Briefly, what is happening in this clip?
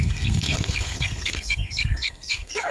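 Grey francolin hen and her chicks calling: a steady run of rapid high chirps.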